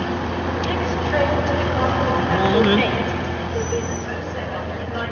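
TransPennine Express Class 185 diesel multiple unit idling at the platform, a steady low drone that fades near the end, with voices around it and a brief high beep about three and a half seconds in.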